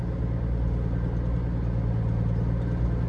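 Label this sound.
truck engine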